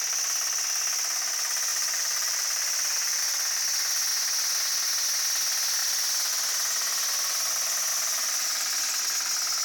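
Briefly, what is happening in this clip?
A walk-behind hand tractor's small air-cooled single-cylinder engine running loud and steady as its rotary tiller works through weedy ground.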